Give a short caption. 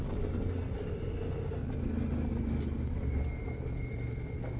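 Big adventure motorcycle's engine running as it rides a dirt track, heard from a helmet-mounted camera with wind noise on the microphone.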